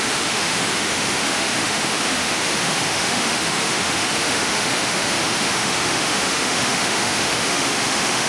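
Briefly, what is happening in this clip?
Steady rush of falling water from Shiraito Falls, where many thin cascades of spring water pour from between the lava layers down a mossy lava cliff, along with the streams running over lava rock below them.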